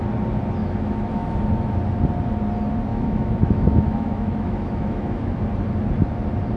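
Large container ship passing close by: a steady low drone of its machinery, with several steady hum tones over a rumbling low end.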